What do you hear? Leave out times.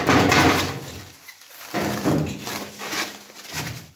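Unpacking a folding welding booth: foam packing sheets rustling while thin steel panels and a perforated galvanized grate clank and thunk as they are lifted out and set down. It comes in irregular bursts with short pauses.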